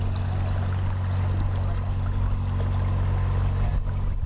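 Canal narrowboat's diesel engine running steadily as the boat passes close by at low speed.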